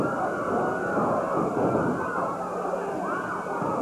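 Wrestling crowd shouting and yelling, many voices overlapping in a steady din, with one rising-and-falling yell standing out about three seconds in.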